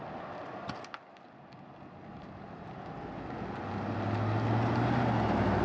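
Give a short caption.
Road traffic at an intersection.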